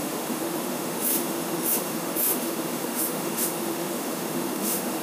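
Polar fleece being cut along a fold line: a series of faint, short swishing strokes through the fabric, about one every half second, over a faint steady hum.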